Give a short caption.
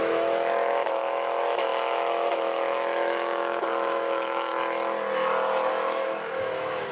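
SUV engine held at high, steady revs during a burnout, its spinning rear tyres adding a rushing hiss. The pitch stays nearly constant.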